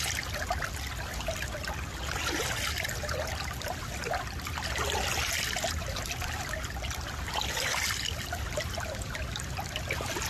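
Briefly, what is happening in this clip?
Shallow stream running and trickling over stones close to the microphone.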